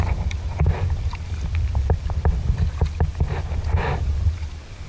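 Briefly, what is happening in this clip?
Sea kayak being paddled: water splashing and dripping off the paddle blades and lapping at the hull in quick, irregular splashes, over a steady low rumble.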